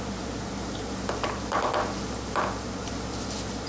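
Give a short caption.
A steel carving knife scraping and chipping into a stone seal.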